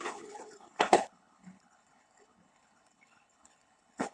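Two sharp knocks of a utensil against a metal cooking pan about a second in, and another near the end, with near quiet between.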